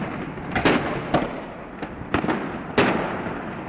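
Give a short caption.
Fireworks going off.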